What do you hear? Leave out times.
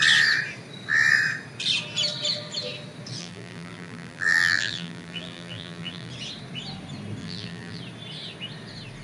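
Birds chirping and twittering over a steady background hum.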